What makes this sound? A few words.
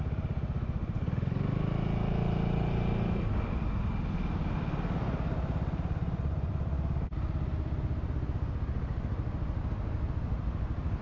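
motor scooter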